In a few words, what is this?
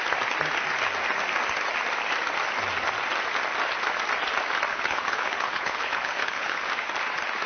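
applause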